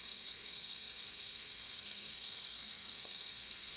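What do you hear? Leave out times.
Steam whistle on a Weeden No. 34 toy steam engine's boiler blowing.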